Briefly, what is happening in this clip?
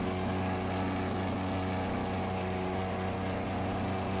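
Petrol-fuelled thermal fogging machine running with a steady, loud engine drone as it blows out a fog of diesel mixed with cypermethrin insecticide.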